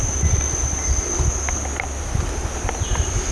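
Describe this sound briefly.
Insects calling in one steady, unbroken high-pitched drone.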